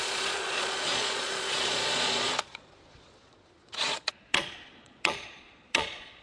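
Cordless drill boring through a wooden fence brace, running steadily and stopping under two and a half seconds in. Then about six sharp hammer blows, each with a short ring, driving the metal brace pin into the drilled hole.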